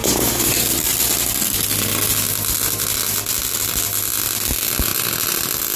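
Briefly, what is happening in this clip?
Electric arc welding on steel.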